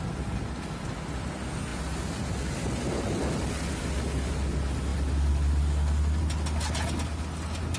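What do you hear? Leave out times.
Riding noise from a motor scooter on the road: wind buffeting the microphone over a steady engine and tyre rumble.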